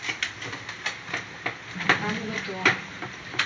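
Scattered clicks and knocks from a makeup trolley case's trays and fittings being handled, with a short wordless murmur a little past the middle.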